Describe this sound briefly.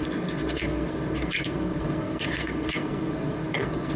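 Clear plastic accessory bags being handled.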